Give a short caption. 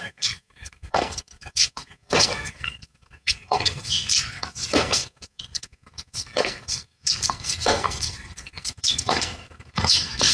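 Tennis rally on a hard court.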